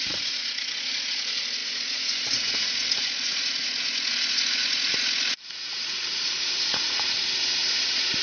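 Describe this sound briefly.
Farm tractors running in the field.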